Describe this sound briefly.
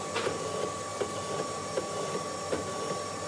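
Mortising machine running, its bit cutting a long groove in a wooden beam.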